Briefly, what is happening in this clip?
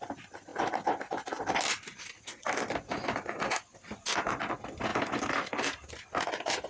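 Irregular clicks, scrapes and knocks of a screwdriver and hard plastic as an LED TV's back cover is unscrewed and opened.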